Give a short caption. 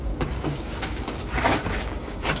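Rustling and scattered light knocks of a loaded touring bicycle and its panniers being wheeled and handled, over a low steady rumble.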